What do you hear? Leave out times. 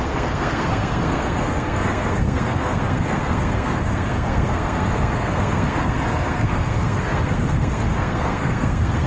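Wind and road noise on an action camera mounted on the outside of a moving car: a loud, steady rush, heaviest in the low end, with a thin high whine wavering above it.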